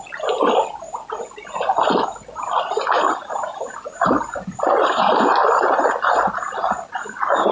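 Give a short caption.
Muddy paddy water sloshing and swirling in irregular surges as a long-handled levelling rake is dragged through a flooded rice field and a person wades through the mud.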